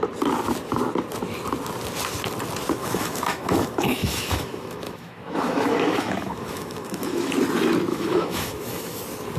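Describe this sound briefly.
Plastic toy dart blaster being handled close to the microphone: irregular clicks and knocks of plastic parts, with fingers rubbing and shuffling against the toy.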